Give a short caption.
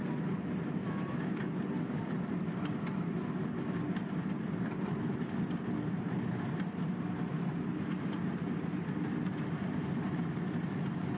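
Miniature ride-on park railway train running steadily, heard from aboard one of its open passenger cars: a continuous low rumble with a faint steady hum.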